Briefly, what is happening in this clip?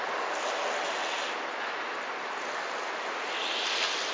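Boeing 747-400 jet engines running at taxi power: a steady rushing noise with a hiss that swells and fades a few times.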